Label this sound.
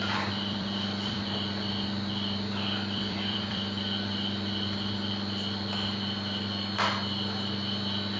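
insect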